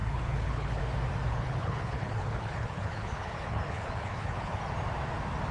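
Steady low rumble and hiss of outdoor ambience, with a few faint bird chirps between about one and a half and four and a half seconds in.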